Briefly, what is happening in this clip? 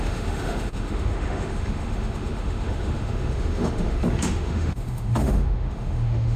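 Daihatsu Hijet kei truck rolling slowly in and stopping, its small engine running with a low, steady hum.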